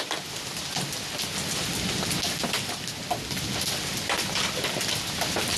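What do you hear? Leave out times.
Heavy rain falling steadily on a lawn, driveway and pavement, with many close drops ticking sharply and irregularly over the rushing.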